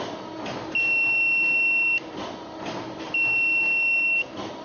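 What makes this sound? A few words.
machine buzzer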